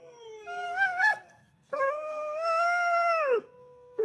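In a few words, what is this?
dog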